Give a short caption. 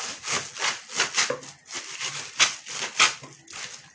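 Wooden rolling pin working over a plastic bag of pomegranate seeds on a stone countertop.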